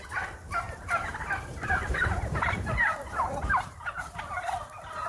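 A large flock of wild turkeys calling over one another, many short overlapping calls at once.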